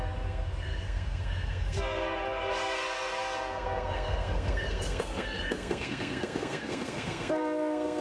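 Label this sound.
train horn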